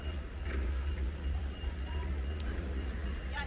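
Outdoor ambience of a busy pedestrian square: a steady low rumble with a thin high whine that stops about two-thirds of the way in, and passers-by's voices near the end.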